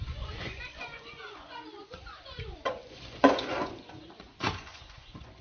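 Hollow concrete blocks knocking and scraping as they are handed up and set on top of a block wall, a few sharp knocks, the loudest about three seconds in. Indistinct voices in the background.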